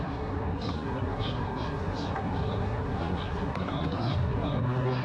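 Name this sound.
birds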